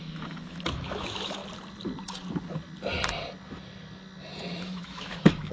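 A big flathead catfish being reeled up to the boat on a heavily bent rod: scattered clicks and rustling from the reel and rod handling over a steady low hum, with a single sharp knock near the end as the fish reaches the surface.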